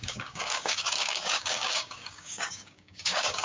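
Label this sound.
plastic bag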